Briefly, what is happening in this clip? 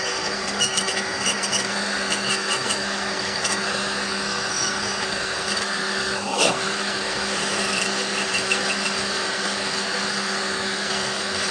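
Electric nail drill running at a steady speed, its cone bit filing gel off a fingernail for a fill-in gel removal. It makes a constant whine.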